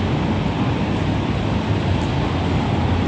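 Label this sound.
traffic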